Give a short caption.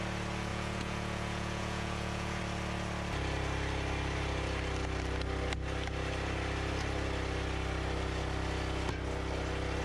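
Hydraulic log splitter's gas engine running steadily.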